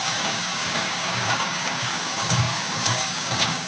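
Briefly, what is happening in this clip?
Chicken feet sizzling in a soy sauce and brown sugar glaze in a frying pan, with a few dull knocks of the spatula against the pan as they are stirred.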